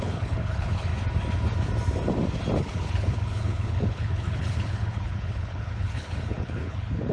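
BNSF diesel freight locomotives passing close by, their engines and wheels making a steady, heavy low rumble.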